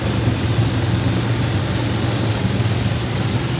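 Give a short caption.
Cars and motorbikes running slowly past at close range, their engines humming.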